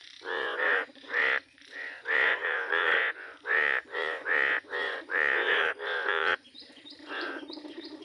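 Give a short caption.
Breeding chorus of male Indian bullfrogs calling.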